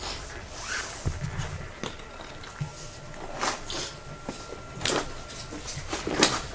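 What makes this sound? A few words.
footsteps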